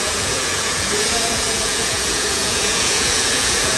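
Handheld hair dryer running steadily during a blow-dry, a continuous even hiss, with faint voices underneath.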